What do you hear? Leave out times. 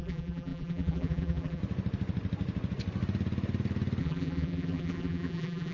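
An engine running steadily with a low, even pulsing.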